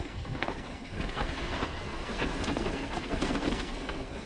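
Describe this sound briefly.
Foes Mixer mountain bike clattering down a steep rocky trail: tyres rolling over rock with a constant rattle of knocks and clicks from the bike, and low rumble underneath.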